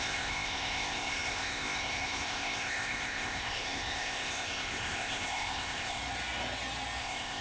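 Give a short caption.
A small handheld craft heat gun blowing hot air steadily to dry acrylic paint and wax stain on wooden cutouts.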